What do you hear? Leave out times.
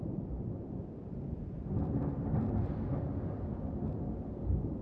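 Thunderstorm.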